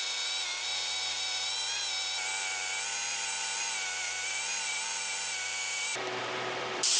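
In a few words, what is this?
aerosol spray can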